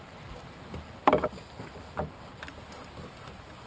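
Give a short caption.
Handling knocks and clatters as a black ABS plastic pipe is set against a wooden stair frame and a one-handed bar clamp is fitted onto it.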